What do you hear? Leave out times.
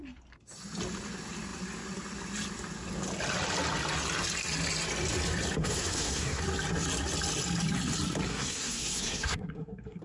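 Eating at the table, with scattered clinks of a metal spoon against a ceramic bowl and chewing.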